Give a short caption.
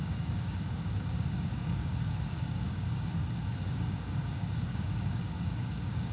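Steady low mechanical hum of a running machine, even in level throughout.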